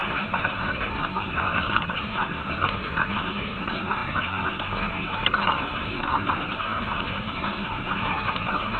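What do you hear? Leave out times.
Small rock water feature trickling and dripping steadily into a shallow basin.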